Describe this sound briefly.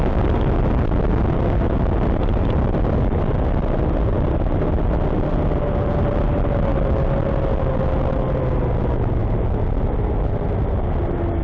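Bass boat running fast.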